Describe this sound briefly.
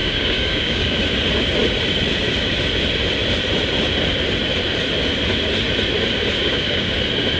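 Covered hopper cars of a freight grain train rolling past, with a steady high-pitched tone over the rolling noise.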